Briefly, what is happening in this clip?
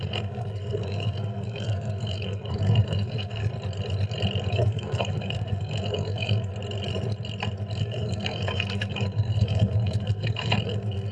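Steady wind and road rumble from riding a fixed-gear bicycle along a street, picked up by a handlebar-mounted action camera, with a few short knocks from bumps in the road.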